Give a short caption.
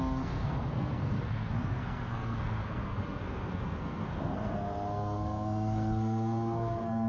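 Cagiva Mito 125's two-stroke single-cylinder engine under way, its pitch climbing again and again as it accelerates and falling back between pulls, over steady wind rush on the microphone.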